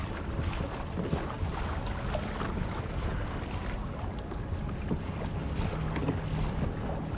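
Wind blowing on the microphone, with water lapping and splashing in small irregular bursts.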